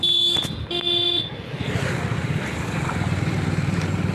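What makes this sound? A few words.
motorcycle horn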